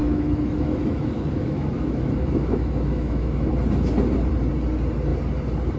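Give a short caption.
Interior of a former Tokyo Metro 6000-series electric commuter train running along the line: a steady rumble of wheels on rail and traction motors.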